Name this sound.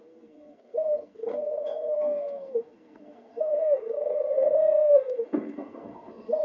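dove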